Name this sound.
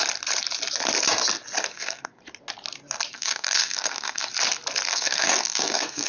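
foil wrapper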